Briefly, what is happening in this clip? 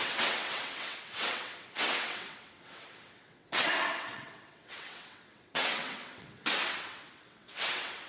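A large clear plastic bag whipped and flung through the air, each swing a sudden sharp swish of the plastic.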